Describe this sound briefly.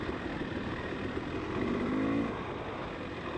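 Off-road motorcycle engine racing over a trail, the pitch climbing and dropping again and again as the rider opens and closes the throttle and shifts.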